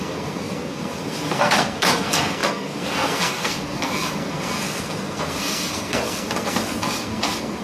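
Metal baking tray of bagels being slid out of a deck oven: two loud metal clanks about one and a half seconds in, then lighter scrapes and knocks, and another clank near the end, over a steady background noise.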